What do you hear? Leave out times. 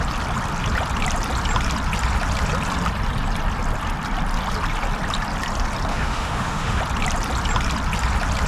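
River flowing: a steady, even rush and trickle of running water.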